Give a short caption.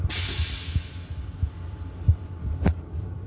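M7 railcar toilet flushing: several spurts of hissing rinse water into the stainless steel bowl, with sharp clicks and clunks, over the steady low rumble of the train.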